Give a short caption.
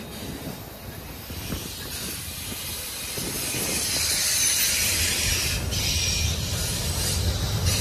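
A CSX freight train's autorack cars rolling past, with a steady low rumble and high-pitched wheel squeal coming and going.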